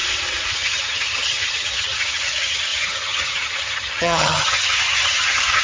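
Thick pork belly slices (samgyeopsal) sizzling steadily in a frying pan of rendered pork fat on a portable gas stove, a constant hiss. The fat is so plentiful that the meat is almost deep-frying.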